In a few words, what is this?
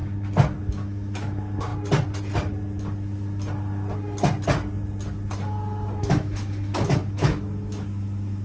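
forging press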